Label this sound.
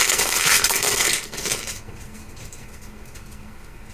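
card wrapper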